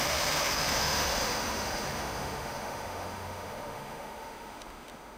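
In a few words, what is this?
train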